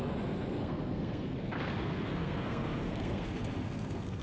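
Open-pit coal mine blast: a sustained low rumble of explosive charges going off in a bank of deep blast holes. A fresh burst comes about two seconds in, and the rumble fades at the end.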